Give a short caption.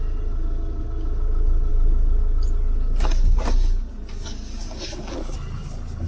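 Engine and cabin rumble of a Fiat-based motorhome moving slowly, heard from inside the cab.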